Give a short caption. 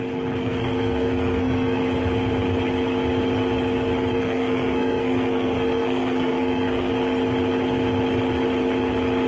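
Steady machinery hum from the launch pad's ground equipment, several held tones over a low rumble and hiss.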